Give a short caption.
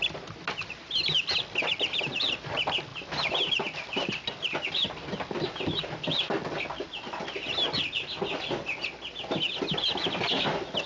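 A flock of month-old chicks peeping and cheeping together, many short high chirps overlapping without a break.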